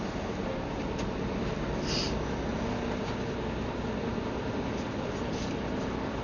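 Mercedes-Benz Citaro C2 city bus engine idling with a steady low rumble while the bus stands still, with a short hiss about two seconds in.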